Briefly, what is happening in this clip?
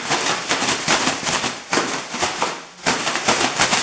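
Large black plastic trash bag being shaken and crumpled, giving two long bouts of loud crackling and crinkling with a short gap between them, used as a startle-noise test for puppies.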